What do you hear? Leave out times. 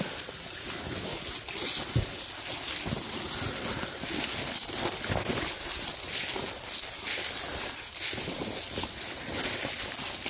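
Footsteps and rustling of leaves and brush as people walk slowly through woods, with irregular crunches and snaps of twigs over a steady high-pitched hiss.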